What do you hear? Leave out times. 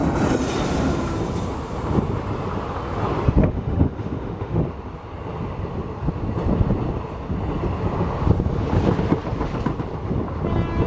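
Indian Railways WAP-4 electric locomotive and its rake of ICF passenger coaches passing close by at speed: a steady rumble with the clickety-clack of wheels over rail joints as the coaches roll past.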